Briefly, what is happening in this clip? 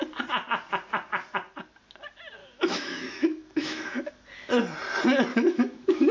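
People laughing.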